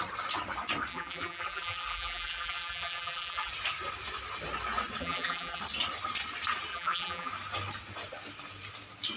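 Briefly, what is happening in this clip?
Poori deep-frying in hot oil in a steel kadai: a steady sizzle, with a few sharp clicks of the wire-mesh skimmer against the pan.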